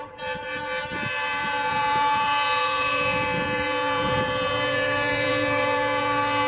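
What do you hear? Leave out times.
WDG-4D diesel locomotive's multi-tone horn blowing one long continuous blast as it approaches.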